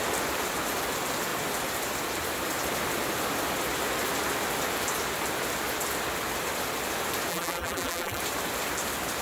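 Steady rain falling on a lawn and garden: an even, unbroken hiss.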